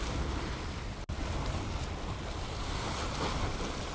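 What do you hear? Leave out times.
Waves breaking and washing against granite jetty boulders, with strong wind buffeting the microphone as a low rumble.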